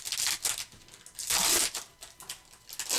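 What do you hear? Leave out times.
Plastic trading-card packaging, the wrapping of a Panini Chronicles football blaster box and its packs, being torn open and crinkled by hand.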